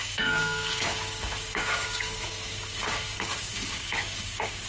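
Minced garlic sizzling in melted butter and oil in a cast-iron pot, with a spoon scraping and stirring it. A few sharp knocks of the spoon against the pot stand out; the first, about half a second in, rings on for over a second.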